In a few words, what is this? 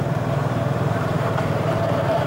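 vehicle engine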